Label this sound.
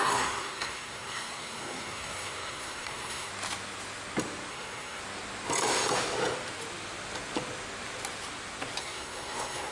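bench vise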